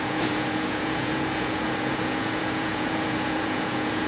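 Steady drone of boiler-house plant running: an even mechanical hum holding two constant tones, with a small click about half a second in.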